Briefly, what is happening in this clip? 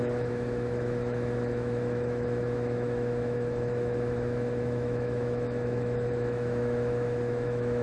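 Electric motor and propeller of an E-flite Cessna 150 RC plane running at steady cruise throttle.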